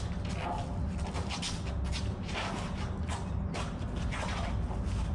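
Irregular short scuffs and rustles from two people moving as they spar: feet on the ground, clothing and breath, a few a second, over a steady low rumble of wind on the microphone.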